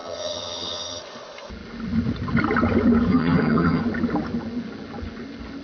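Scuba regulator exhaust bubbles gurgling as a diver breathes out underwater, loudest from about two seconds in until nearly five seconds. A faint high whine sounds briefly near the start.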